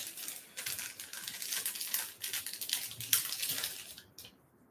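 Trading cards being handled: a dense papery rustle with many sharp clicks, stopping about four seconds in.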